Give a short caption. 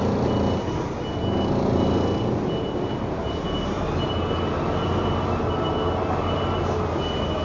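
A reversing alarm beeping in a steady, evenly spaced high tone, over a lorry's diesel engine running at low revs as it manoeuvres slowly.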